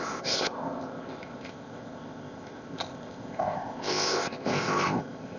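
Cold hiyashi chuka noodles being slurped in through the lips: two short slurps at the start, then two longer ones about three and a half to four and a half seconds in.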